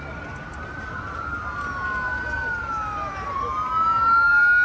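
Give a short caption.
Emergency vehicle siren wailing over street traffic.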